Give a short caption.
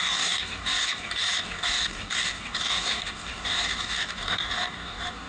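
Threaded cap of a Pyrotronics F3 ionization smoke detector being unscrewed by hand.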